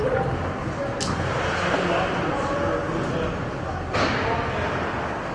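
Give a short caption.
Ice rink ambience during a stoppage in play.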